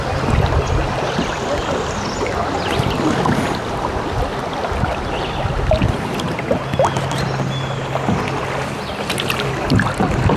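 Creek water rushing and lapping around a kayak as it floats and is paddled along, with a few sharp knocks and splashes that come thicker near the end.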